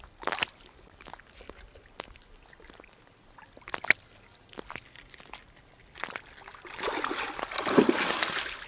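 A hooked fish thrashing at the water's surface close to the bank, with a long burst of splashing in the last two seconds and a few brief splashes before it.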